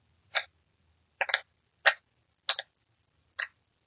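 Blue hexagon silicone pop-it fidget toy having its bubbles pressed one after another on its loud side: a string of sharp pops, about one every half to two-thirds of a second, some of them doubled.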